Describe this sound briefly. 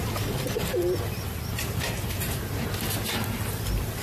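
Low cooing of doves, with a few light clicks.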